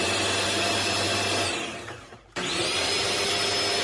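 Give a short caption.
Ninja countertop blender pulsed to blend a thick fruit-and-yogurt smoothie. It runs in a series of loud bursts, each spinning up with a rising whine and winding down again.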